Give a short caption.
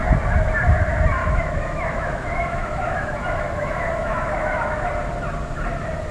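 A pack of deer hounds baying on a chase, many voices overlapping in a steady chorus.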